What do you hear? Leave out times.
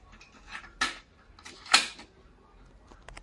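Clicks and clacks of a Sony TC-2350SD cassette deck's mechanism as a cassette is loaded and the cassette door shut: a few light clicks.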